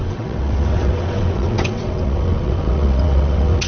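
Steady low mechanical hum, with a short click about two seconds in and another near the end.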